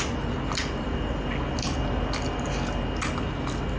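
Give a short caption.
Close-miked chewing of a mouthful of rice and curry eaten by hand, with frequent short clicks and smacks, over a faint steady hum.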